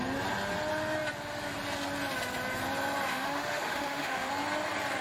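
Electric blender running with a fruit shake in its jug. The motor whine rises as it comes up to speed at the start, then wavers up and down in pitch under the changing load.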